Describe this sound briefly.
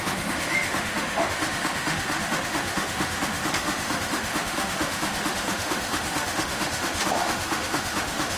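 Steam traction engine running under load on a drive belt, with a fast, even exhaust and machinery beat.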